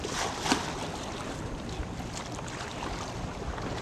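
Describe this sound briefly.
Wind buffeting the microphone over the wash of choppy river water, swelling in gusts.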